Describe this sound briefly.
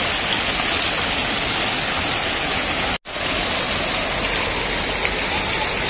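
Garden fountain jets splashing into a shallow pool, a steady spattering hiss of falling water.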